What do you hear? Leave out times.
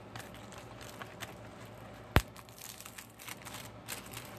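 Plastic wrapping on a Blu-ray case being torn and crinkled by hand.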